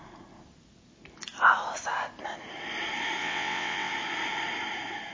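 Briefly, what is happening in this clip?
A woman breathing audibly into a clip-on microphone during a yoga breathing exercise.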